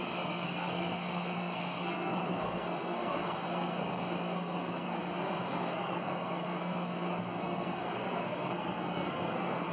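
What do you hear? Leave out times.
Metro train standing at the platform with its doors open, a steady hum and rushing noise of its running equipment.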